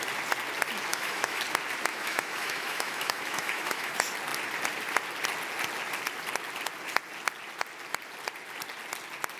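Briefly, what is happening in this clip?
A large standing audience applauding steadily: a standing ovation.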